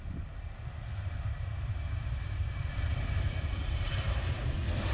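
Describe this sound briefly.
Ryanair Boeing 737 jet airliner taking off at full thrust.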